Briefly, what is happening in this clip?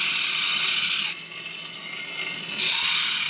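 Glass pieces being ground on a spinning electroplated diamond plate.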